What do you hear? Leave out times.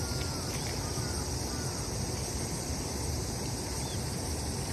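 Outdoor ambience at a trout fishing pond: a steady low rumble.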